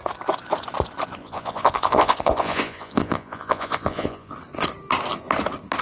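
Nickelodeon slime being stirred in a clear plastic tub: irregular sticky squelches and quick clicks against the plastic, while it is still sticky and not yet come together.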